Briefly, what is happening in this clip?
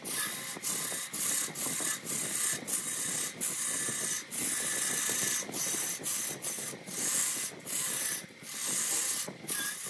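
Wood lathe with a redwood blank spinning, a gouge cutting into it: a continuous scraping, rushing hiss of shavings over the lathe's faint whine. It opens with a brief rising whine and is broken by many short gaps where the cut lets up.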